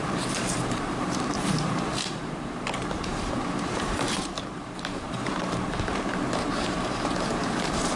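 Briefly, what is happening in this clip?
Cardboard box being opened and handled, its flaps and polystyrene packing scraping and rustling, with scattered sharp clicks and knocks. A steady hum runs underneath.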